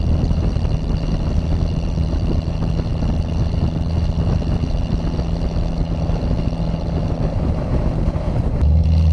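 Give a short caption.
Triumph TR6's straight-six engine pulling the car along.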